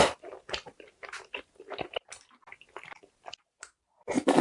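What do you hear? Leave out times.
Close-miked chewing of boiled eggs in spicy tteokbokki sauce: soft, wet mouth sounds in runs of quick small clicks, broken by short pauses.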